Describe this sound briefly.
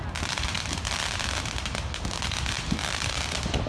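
Fireworks crackling.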